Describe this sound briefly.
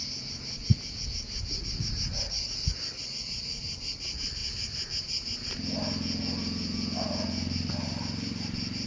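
Insects chirring in a steady, high-pitched drone with a fine pulsing texture.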